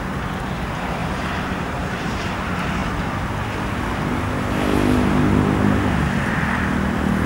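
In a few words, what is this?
light aircraft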